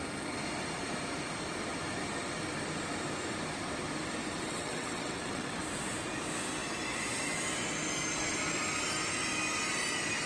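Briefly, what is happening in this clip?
ICE high-speed train rolling slowly along the platform track.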